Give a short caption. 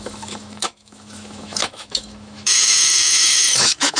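Cordless drill running in short bursts.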